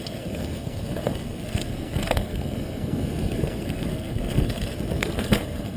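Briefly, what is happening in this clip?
Downhill mountain bike descending rough trail: a steady rumble of wind and tyres on the helmet-mounted microphone. Sharp knocks and rattles come now and then as the bike hits bumps.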